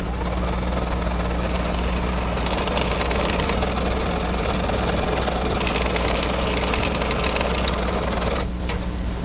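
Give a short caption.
Computerized embroidery machine running as it stitches out a placement line, the hoop moving under the needle.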